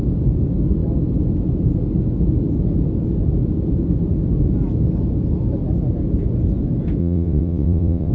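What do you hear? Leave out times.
Steady low rumble of a jet airliner's cabin in flight, heard from a window seat, with faint voices under it.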